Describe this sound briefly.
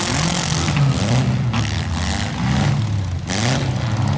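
Several four-cylinder demolition derby cars revving hard at the same time, their engine notes rising and falling over one another.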